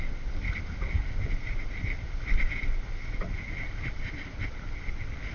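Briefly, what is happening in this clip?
Drift boat moving on a river: water rushing and slapping along the hull, with low, uneven wind rumble on the chest-mounted camera's microphone. A faint high-pitched chirring comes and goes over it.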